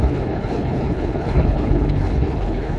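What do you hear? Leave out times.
A bus's engine and road noise, heard from on board as it drives: a steady low rumble with a faint hum and scattered short clicks and rattles.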